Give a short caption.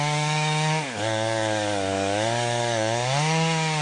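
Stihl chainsaw in a chainsaw mill ripping a log lengthwise into boards, running flat out, its pitch dipping and recovering several times as the chain bogs in the cut.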